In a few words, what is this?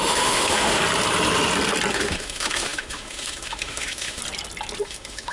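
running water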